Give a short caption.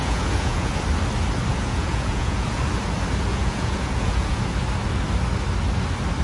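Steady rushing of sea water churned up in a ship's wake, with a heavy low rumble underneath.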